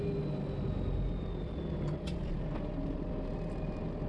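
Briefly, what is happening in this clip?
Freightliner Classic XL semi truck under way, heard from inside the cab: its Detroit Diesel 12.7 engine running with a steady low rumble.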